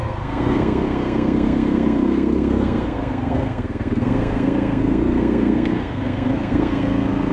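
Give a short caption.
Dirt bike engine revving up and down with the throttle as it is ridden along single track, heard from a helmet-mounted camera, with several short throttle let-offs where the pitch drops.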